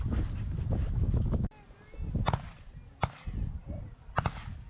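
Strong wind rumbling on the microphone, which cuts off abruptly about one and a half seconds in. Three sharp cracks follow at uneven spacing, roughly a second apart.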